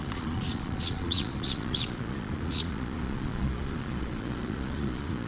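Alexandrine parakeet giving a quick run of about six short, high chirps over two seconds, then falling quiet, over a steady low hum.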